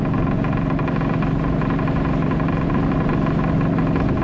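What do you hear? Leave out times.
Motorboat engine running steadily under way, at an unchanging pitch and level.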